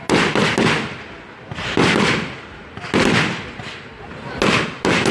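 Aerial fireworks shells bursting: three quick bangs at the start, then single or paired bangs about once a second, each followed by a short trailing echo.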